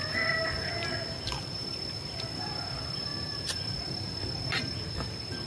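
A metal spoon clicks a few times against a metal serving tray during a meal, the sharpest click about four seconds in, over a steady high-pitched whine.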